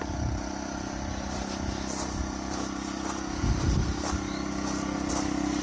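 Outwell Windstorm 12-volt electric tent pump running with a steady drone, still inflating the air tent's beams toward its set pressure before it switches itself off. A brief low rumble of wind on the microphone comes about four seconds in.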